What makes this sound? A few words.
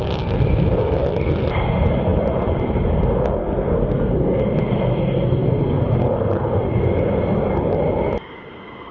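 jet engine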